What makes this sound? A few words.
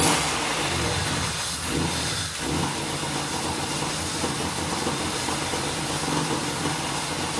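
car engine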